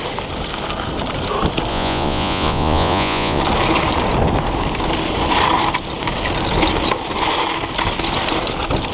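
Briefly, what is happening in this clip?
Wind buffeting the microphone and mountain-bike tyres rolling and crunching over a rocky dirt trail on a fast descent, with frequent rattles and knocks from the bike over the bumps.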